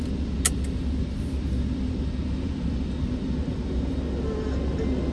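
Automatic car wash cloth strips and brushes scrubbing over the car, heard from inside the cabin as a steady low rumble, with one sharp tap about half a second in.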